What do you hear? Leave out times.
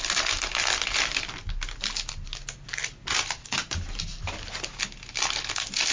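Trading card pack wrappers of Panini Prizm basketball packs being torn open and crinkled by hand: irregular rustling and ripping.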